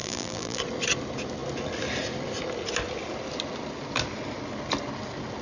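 Irregular sharp clicks and taps, about seven in all with the loudest about two and a half and three and a half seconds in, as live crawfish are picked out of a plastic container and dropped one by one into a pot of boiling water.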